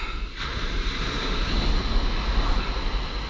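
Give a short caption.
Small waves washing up over the sand and swirling around a paddleboard lying in the shallows, swelling and fading, with wind buffeting the microphone.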